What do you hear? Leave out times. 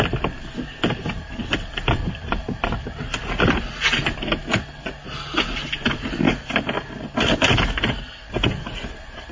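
Hard plastic car interior trim panels being handled and pressed into place in a footwell: irregular clicks, knocks and rattles of plastic.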